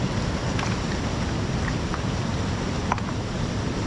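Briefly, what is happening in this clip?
Shallow, fast mountain river rushing over stones, a steady loud flow of water, with a few faint clicks as stones are knocked together.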